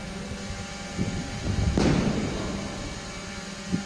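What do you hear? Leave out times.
Fencers' feet thumping on the mat and gym floor.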